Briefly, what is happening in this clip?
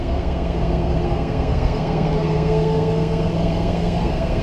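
Race car engine running hard at track speed, heard from inside the stripped, caged cockpit, mixed with heavy wind and road noise. The engine note moves up and down in pitch several times through the stretch.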